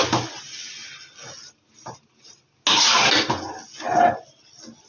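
A metal spatula scraping a wok and stirring thick, sticky biko (glutinous rice in coconut milk and sugar). The scraping comes in two strokes, one at the start and one about three seconds in.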